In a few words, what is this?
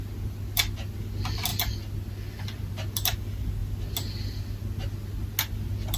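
keyboard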